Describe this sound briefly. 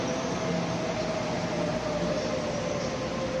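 Taiwan Railway EMU500-series electric commuter train pulling into a station platform.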